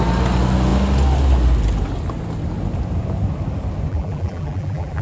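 An engine running with a low, steady drone, loudest for the first two seconds and then easing off.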